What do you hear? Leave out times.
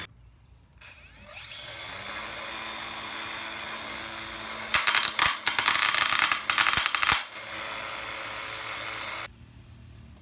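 Small electric weapon motor of an antweight drum-spinner combat robot spinning its drum up with a high drill-like whine, the spinning drum clattering against foam and other objects.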